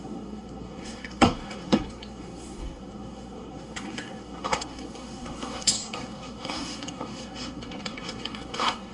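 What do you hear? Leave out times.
Dishes and utensils handled on a kitchen counter.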